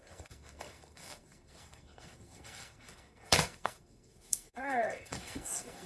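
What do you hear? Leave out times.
Cardboard box and styrofoam packing being handled and pulled apart: scattered knocks, scrapes and rustles.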